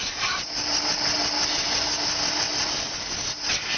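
Cylinder boring bar running and cutting a two-stroke cylinder bore: a steady motor hum under a high, evenly pulsing scraping hiss from the cutter, dipping briefly twice.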